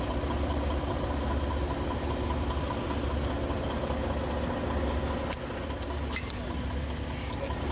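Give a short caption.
Diesel truck engine idling steadily.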